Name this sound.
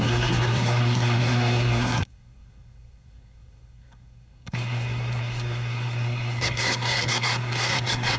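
wood lathe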